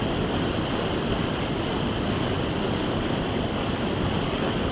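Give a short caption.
Fast creek water rushing over rocks through whitewater rapids: a steady, unbroken roar with an even high hiss on top.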